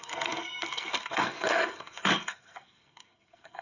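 Plastic robot-vacuum chassis and its wiring being handled by hand: rustling and scraping of plastic, with a few sharp clicks, the loudest a little past two seconds in.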